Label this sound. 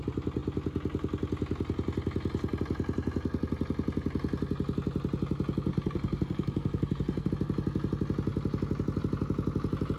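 tractor engine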